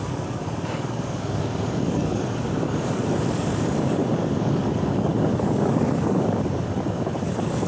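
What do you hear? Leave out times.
Riding a motor scooter in dense city traffic: a steady blend of the scooter's engine, road and wind noise and surrounding cars, swelling and easing.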